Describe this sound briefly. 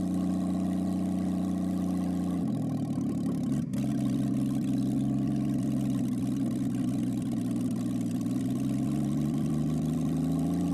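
Homemade hot-rod speedster's engine running just after starting.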